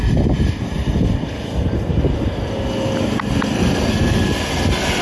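An off-road 4x4's engine running, with wind rumbling on the microphone.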